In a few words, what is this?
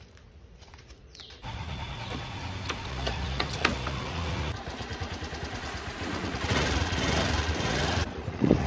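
scooter engine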